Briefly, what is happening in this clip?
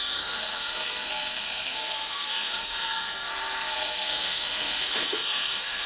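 Electric hair clippers with a comb attachment running steadily through a man's hair, a continuous buzz with a hiss that swells and fades.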